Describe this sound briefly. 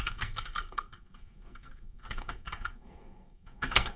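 Typing on a computer keyboard: three bursts of quick keystrokes.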